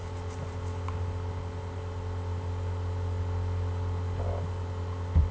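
Steady low electrical hum with faint hiss, with a brief low thump about five seconds in.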